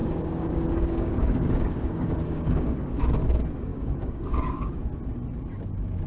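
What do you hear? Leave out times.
Rally car engine heard from inside the cabin, pulling through the gears on tarmac.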